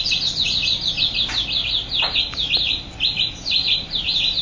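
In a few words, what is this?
bird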